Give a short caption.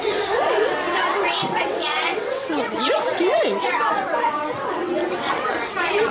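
Many children talking and calling out at once: a steady, overlapping chatter of young voices with no single speaker standing out.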